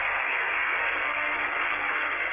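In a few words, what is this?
noise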